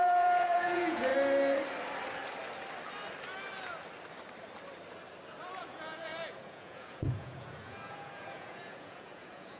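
Darts caller announcing a maximum, "one hundred and eighty", with the last word drawn out long and falling in pitch, over a cheering arena crowd whose noise then dies down. About 7 seconds in comes a single sharp thud of a steel-tip dart striking the bristle board.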